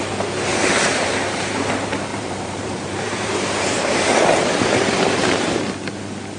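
Waves washing on a shore, a rushing noise that swells about a second in and again about four seconds in, then eases.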